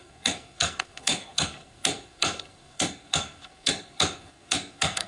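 Socket ratchet wrench clicking, its pawl ratcheting in sharp, even clicks about two to three a second as the end-cap bolts of a hydraulic steering orbital valve are run in during reassembly. The clicks stop near the end.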